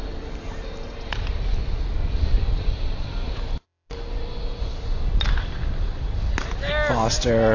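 Low, steady outdoor background rumble on the broadcast microphone, with a few faint clicks and a brief total dropout about three and a half seconds in. A voice starts speaking near the end.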